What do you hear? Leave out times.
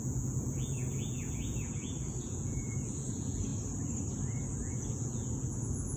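A steady, high-pitched insect chorus.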